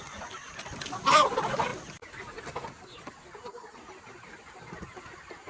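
A flock of young chickens clucking, with one loud, short call about a second in standing out over the background of scattered calls.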